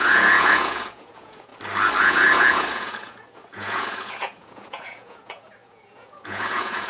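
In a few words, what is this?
sewing machine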